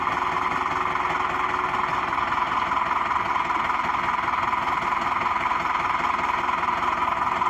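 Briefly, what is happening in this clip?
Concrete transit mixer truck standing with its diesel engine idling, a steady, unchanging mechanical hum.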